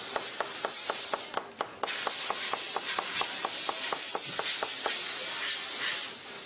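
Rapid, evenly spaced mechanical clicking, about five a second, fading out about five seconds in, under a loud hiss that drops out briefly near two seconds and stops near the end.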